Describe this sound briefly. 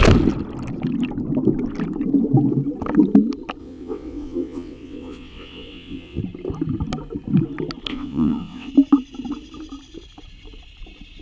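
A body plunging into a swimming pool with a loud splash.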